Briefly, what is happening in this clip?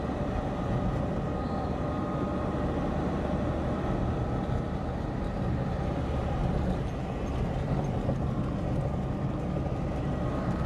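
Lada Niva 4x4 driving along a rough dirt track, heard from inside the cabin: a steady engine drone mixed with tyre and road rumble.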